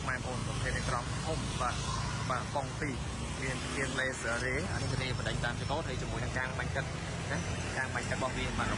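A person talking over a steady low rumble of street traffic.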